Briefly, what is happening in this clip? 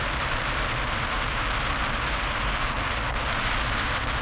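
Steady road and wind noise of a car driving at freeway speed.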